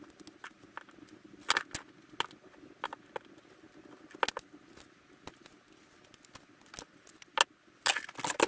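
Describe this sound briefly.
Hand tools and small metal parts of a dismantled VHS player clinking and clicking on a workbench, in irregular clusters of sharp clicks and clatter with short quiet gaps between.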